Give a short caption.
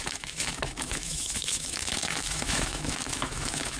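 Blocks of dyed gym chalk crumbled and crushed by hand: an irregular dry crunching and crackling as the chalk breaks apart.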